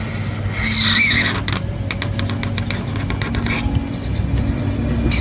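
Chisel-tip Artline 509A marker drawn across paper: a squeaky stroke about half a second in, then a run of quick scratchy ticks, and another short squeak near the end, over a steady low hum.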